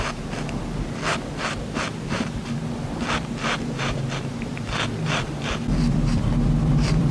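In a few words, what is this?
straight razor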